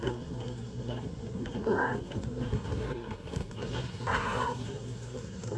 Sound effects > Animals
This sound was recorded with my Samsung Galaxy S23+ using the mobile app WaveEditor and finessed with Adobe Audition.